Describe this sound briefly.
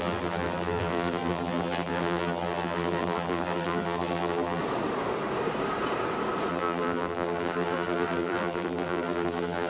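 Budd R32 subway train running along the track through an underground station. The steel wheels rumble and clatter steadily on the rails, with faint high wheel squeals.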